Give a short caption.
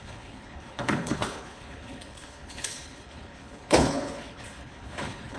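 Parts being handled and fitted by hand: a handful of scattered clicks and knocks.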